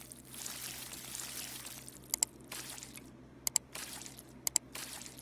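Flux sizzling and hissing under a soldering iron tip as it melts the solder on a graphics card's power connector pins, coming in several spells with short breaks. Three sharp double clicks in the second half are the loudest sounds.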